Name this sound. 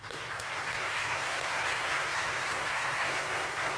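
applause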